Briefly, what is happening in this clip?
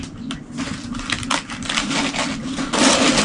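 Tissue paper in a shoebox rustling and crinkling as it is pulled open and crumpled.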